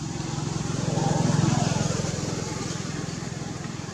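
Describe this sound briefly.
Engine of a passing motor vehicle.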